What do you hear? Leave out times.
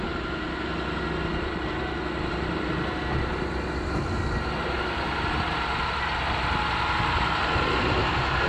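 John Deere 6930 tractor's six-cylinder diesel engine working under load as it pulls a reversible plough through the soil.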